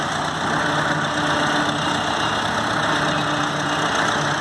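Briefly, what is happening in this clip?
Engine of a vintage three-wheel road roller running steadily, a continuous even engine note.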